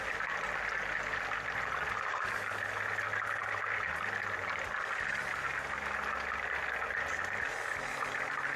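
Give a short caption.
Chicken pieces frying in a pot of hot oil: steady sizzling with dense, fine crackling.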